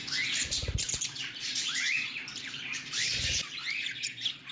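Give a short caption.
Budgerigars chirping and chattering in quick, short curved chirps.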